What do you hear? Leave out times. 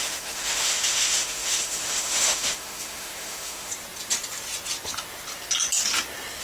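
Handling noise of hands turning and gripping a plastic sunglasses frame close to the microphone: faint scratchy rustling and scraping.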